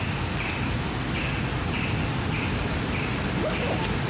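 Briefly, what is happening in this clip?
Outdoor ambience.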